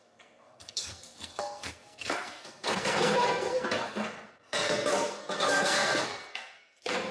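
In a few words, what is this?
knife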